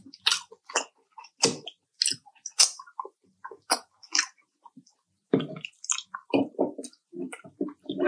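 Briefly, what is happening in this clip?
Close-miked chewing and biting of crispy fried chicken: many short, irregular crunches and wet mouth smacks, with a few brief pauses.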